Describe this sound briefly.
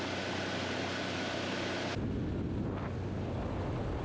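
Outboard motor on a small aluminium boat running steadily at speed, with a thin high whine over its hum and a rush of wind and water.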